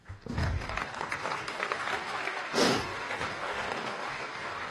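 Audience applauding, starting about half a second in and thinning out toward the end, with one brief louder outburst near the middle.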